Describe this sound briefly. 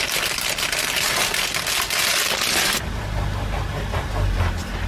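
Clear plastic bread bag crinkling loudly as a cacao bread roll is pulled out of it.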